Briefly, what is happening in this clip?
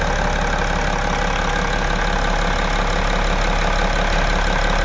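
BMW X6 30d's 3.0-litre inline-six diesel engine idling steadily.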